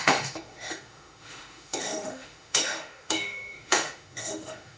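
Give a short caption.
Steel spoon scraping and knocking against a steel kadhai as cubed pumpkin bhaji is stirred.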